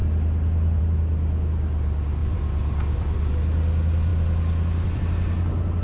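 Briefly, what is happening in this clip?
A car driving slowly along a dirt track.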